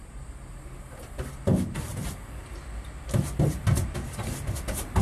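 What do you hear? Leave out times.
Irregular knocks and thumps, about a dozen over the stretch, with scrubbing as a paintbrush slops POR-15 rust-preventive paint onto a car's bare steel floor pan.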